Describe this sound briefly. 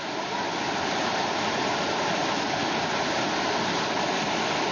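Waterfall.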